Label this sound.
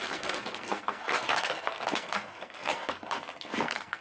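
packaging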